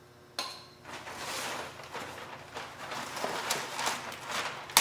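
Masking paper rustling and crinkling as it is pulled off a roll and handled, with a short, loud rip near the end.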